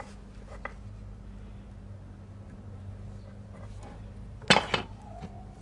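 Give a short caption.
Sharp metallic clinks of brass plumbing fittings and a pipe wrench knocking together while a new ball valve is fitted onto a taped pipe nipple.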